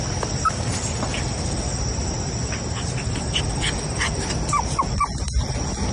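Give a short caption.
Goldendoodle puppies giving a few faint, short whimpers.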